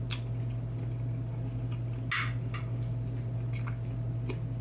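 A fork clinking against a dinner plate a few times, with one sharper clink a little over two seconds in, over a steady low hum.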